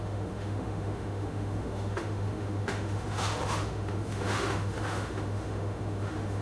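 Metal serving spoon scraping and clinking against a bowl as thick meat sauce is scooped out and spooned into a foil tray, with a few short scrapes near the middle. A steady low hum runs underneath.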